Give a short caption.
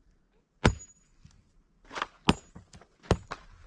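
Sledgehammer striking and breaking large rocks.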